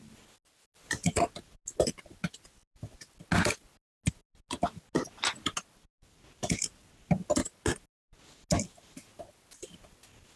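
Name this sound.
keyboard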